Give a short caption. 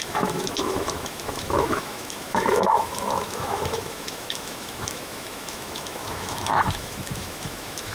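Underwater handling noise: a few scattered, muffled knocks and swishes of the spearfisher's gear in the water.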